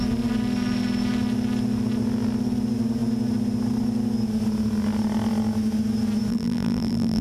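Multirotor drone's motors and propellers buzzing steadily in flight, heard from the drone's own onboard camera. The pitch wavers slightly as the motors change speed.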